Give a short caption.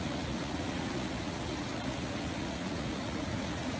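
Hurricane-force wind with driving rain: a loud, steady rush with no let-up.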